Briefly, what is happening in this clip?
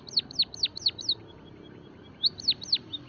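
White-headed munia singing: a few scattered single high chirps.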